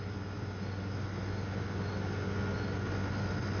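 Outdoor air-conditioning unit running: a steady low hum under an even fan whoosh.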